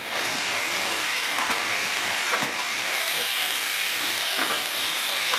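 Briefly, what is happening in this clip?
Automatic switch assembly machine running.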